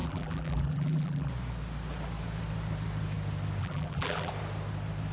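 Land Rover Discovery's V8, fitted with a tuned camshaft, running at low revs as it crawls through a stream, with one brief blip of the throttle about half a second in, over the steady rush of water. A short burst of hiss cuts in about four seconds in.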